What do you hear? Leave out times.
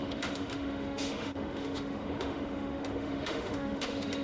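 Metal spoon and ladle clinking and scraping against a pot and a ceramic baking dish while stew filling is scooped, with many irregular knocks and clinks over a steady low hum.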